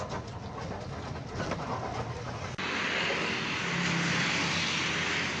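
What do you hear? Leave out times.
Bus engine drone and road noise heard from inside a moving bus's cabin, with many small rattles and knocks.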